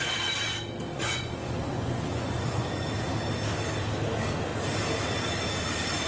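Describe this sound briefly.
Double-stack intermodal well cars rolling slowly past close by, their wheels rumbling and clacking on the rails. High-pitched wheel squeal comes and goes several times.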